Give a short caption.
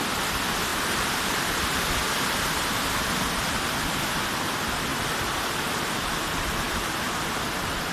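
Shallow waterfall cascading down sloping rock slabs: a steady rush of water.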